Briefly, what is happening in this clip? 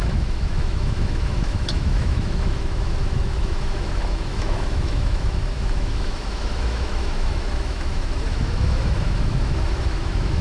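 Loud, steady rumble of wind buffeting the microphone, with a faint steady hum underneath.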